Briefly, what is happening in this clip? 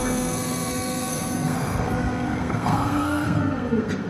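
Press brake running with a steady motor hum.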